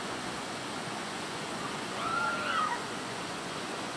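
Whitewater rapids of the Nive river rushing steadily. About two seconds in, a brief distant shout rises over the water.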